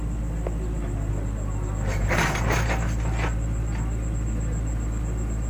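Kubota DC-70 combine harvester's diesel engine running steadily. Several short, sharp noises come between about one and a half and three seconds in.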